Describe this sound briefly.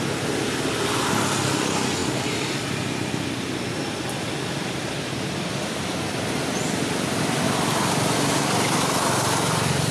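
Steady outdoor background rumble and hiss.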